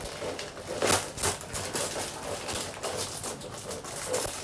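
A parcel being opened by hand: plastic packaging crinkling and tearing in short, sharp rustles, loudest about a second in.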